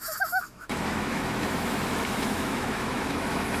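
A brief faint voice at the start, then about three seconds of steady low ambient rumble, a traffic-like background that cuts off just before speech returns.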